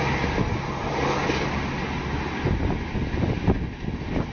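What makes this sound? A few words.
train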